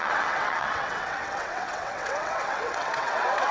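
Large theatre audience applauding and laughing, with cheering voices rising through the clapping in the second half.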